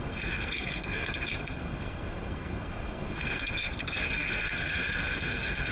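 Small engine of a gas-powered ice auger being pull-started: a short rattling burst about half a second in that dies away, then it catches about three and a half seconds in and keeps running with a fast, rattling ticking.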